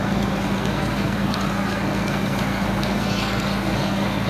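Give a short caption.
Steady, unchanging drone of a fire engine's motor and pump running to supply a charged hose line, with the hiss of the water stream spraying.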